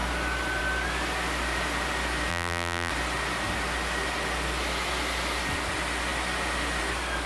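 Samsung Bespoke Jet cordless stick vacuum's motor running with a steady rush of air and a high whine. The pitch steps up twice near the start as the power is raised to jet mode, holds steady, then drops back a step near the end as the power is turned down.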